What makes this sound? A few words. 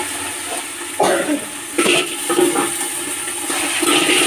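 frying food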